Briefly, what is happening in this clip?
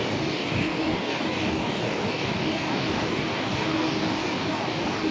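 A swollen, muddy river in flood rushing over boulders: a steady, loud wash of turbulent water. A faint low hum comes and goes under it.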